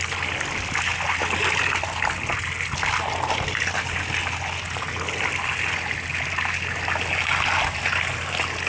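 Bore-well water pouring from a pipe spout into a concrete tank, a steady trickle and splash into the standing water.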